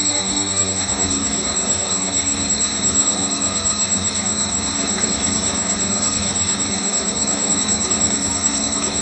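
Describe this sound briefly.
Quadcopter's four Suppo 2212 1200kv brushless outrunner motors spinning 8x4.5 GemFan propellers in flight.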